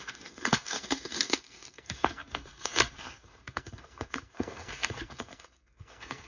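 Brown packing tape being ripped off a cardboard shipping box, tearing away the box's outer paper layer with it, in a series of irregular rips and crackles. The box is heavily taped shut.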